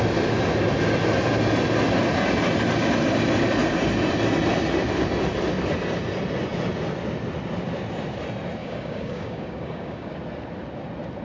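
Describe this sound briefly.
Freight train of covered hopper cars rolling past close by: steady rumble and clickety-clack of steel wheels on the rail.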